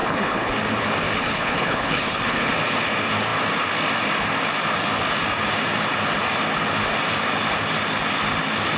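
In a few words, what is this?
turboprop airplane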